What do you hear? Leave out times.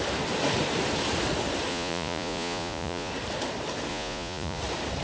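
Wind buffeting the microphone in gusts over the steady wash of choppy sea water and surf.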